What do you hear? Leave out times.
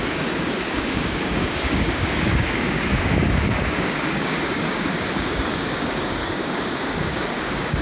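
A small stream rushing steadily through its channel.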